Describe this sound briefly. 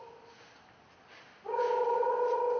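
Mobile phone ringing.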